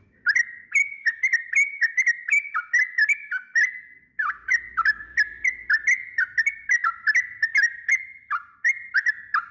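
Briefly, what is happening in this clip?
Yellow-vented bulbul singing.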